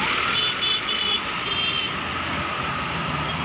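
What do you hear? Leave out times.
Steady road traffic on a wet highway: cars, motorcycles, trucks and buses passing with tyre hiss and engine rumble.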